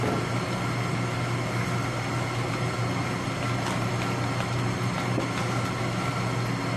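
Steady low hum of room noise, with a few faint light taps of plastic cups and containers being handled on the table, the clearest about five seconds in.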